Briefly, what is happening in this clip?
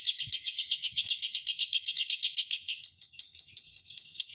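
Male lovebird's long, unbroken 'ngekek' chatter.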